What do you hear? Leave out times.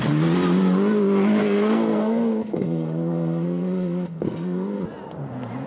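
Rally cars at speed on a gravel stage, one after another, engines revving hard with pitch rising and falling through gear changes and braking, and a hiss of tyres and thrown gravel at times.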